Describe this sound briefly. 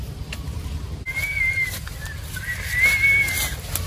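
A boy whistling through pursed lips.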